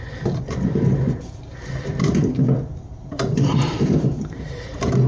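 Tongue-and-groove pliers clicking and scraping on the toilet supply line's coupling nut as it is loosened, with a few sharp clicks and several short, low vocal sounds in between.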